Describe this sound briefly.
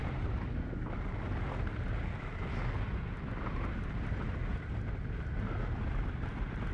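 Wind rumbling on the camera microphone as an e-bike rides across snow, with a thin, steady high whine underneath.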